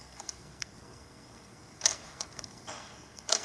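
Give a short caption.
Irregular clicks and clacks of hard plastic trays being handled and stacked, with a few sharper knocks.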